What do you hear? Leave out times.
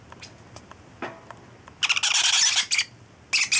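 Baby parrot chicks, a clutch of young green-cheeked yellow-sided conures with lovebird and parrotlet chicks among them, giving raspy, rapidly stuttering squawks in about six short bursts with quiet gaps between.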